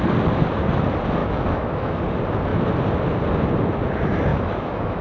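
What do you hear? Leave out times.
Steady wind rush buffeting the microphone of a camera riding on a moving recumbent bicycle, heavy at the low end.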